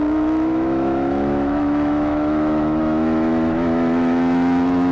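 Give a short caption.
Sport motorcycle engine heard from the rider's seat, running steadily.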